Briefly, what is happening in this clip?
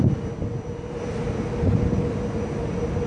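SMRT C151B metro train moving off along the elevated track.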